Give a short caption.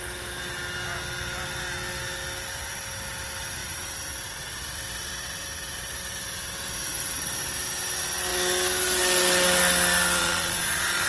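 Roban EC145 800-size scale RC helicopter in flight, its rotors and drive giving a steady whine and blade hum.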